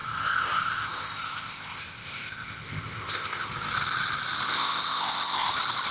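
Ski-Doo Mach Z 1000 SDI two-stroke snowmobile pulling away and running across snow, getting louder about three and a half seconds in as it picks up speed.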